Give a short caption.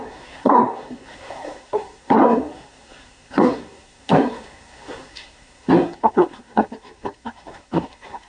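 Split birch firewood knocking and clattering as pieces are picked from a loose pile and set onto a stack.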